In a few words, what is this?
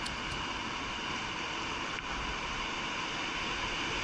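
river rapids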